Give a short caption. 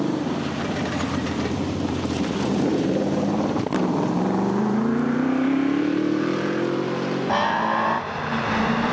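Holden VH Commodore SS V8 rally car accelerating hard through the gears and passing, its engine pitch climbing and dropping at each gear change, over several edited passes.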